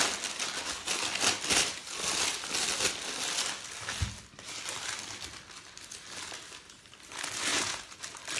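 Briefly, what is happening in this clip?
Paper sandwich wrapper crinkling and rustling in irregular bursts as it is unfolded by hand from around a bread roll.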